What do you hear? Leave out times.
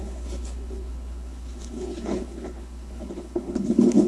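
Knife cutting and scraping the skin back off a seal flipper on paper laid over a countertop.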